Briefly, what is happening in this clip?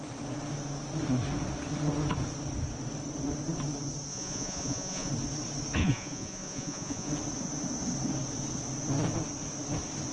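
Swarm of giant honeybees (Apis dorsata) buzzing steadily around their opened nest, a low drone, with a steady high-pitched whine above it. A few short clicks and knocks come from the comb being cut and handled.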